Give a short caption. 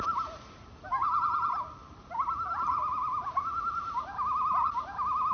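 A bird's quavering, trilled cry, repeated about a dozen times.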